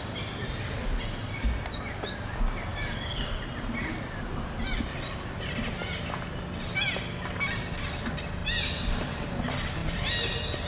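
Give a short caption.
Monkeys squealing.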